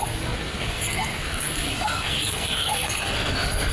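Outdoor field ambience with a low rumble and an animal giving short rising calls about once a second.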